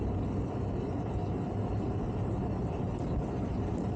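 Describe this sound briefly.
Towboat's engines running steadily, an even mechanical drone with no change in pitch.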